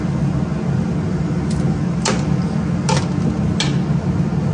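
Steady low kitchen hum over a pot of thick chicken kurma on the stove, with four sharp clicks from about two seconds in, roughly a second apart.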